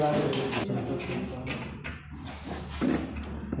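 Scattered light metallic clinks and knocks from handling thin steel drywall profiles and screws, with people talking in the background.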